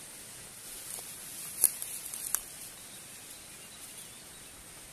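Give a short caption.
Rustling of a hammock tarp and its gear being handled.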